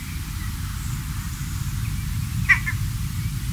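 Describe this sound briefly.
Outdoor woodland ambience.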